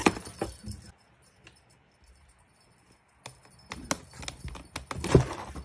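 Cardboard and paper rustling and knocking as a cat plays in a box, mixed with light jingling of a small bell on a string toy. The activity comes in a short flurry at the start, stops for a couple of seconds, then picks up again from about three and a half seconds in and keeps going.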